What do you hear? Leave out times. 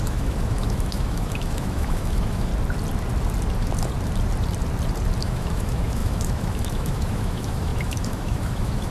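Steady heavy rain: a dense, even wash of falling water, heaviest in the low end, with scattered sharp drop ticks over it.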